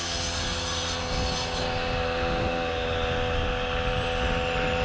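A machine engine running steadily, a droning hum that grows gradually louder.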